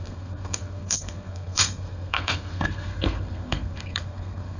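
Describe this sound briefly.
Small plastic LEGO window pieces clicking and snapping as they are pressed together by hand, in scattered sharp clicks with irregular gaps, over a faint steady low hum.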